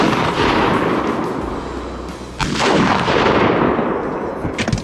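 Two shotgun shots about two and a half seconds apart, each a sharp crack followed by a long echo that dies away slowly. A few faint clicks come near the end.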